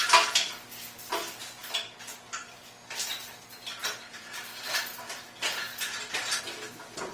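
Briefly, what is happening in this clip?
Steel lifting chain clinking and rattling as it is handled on an engine hoist.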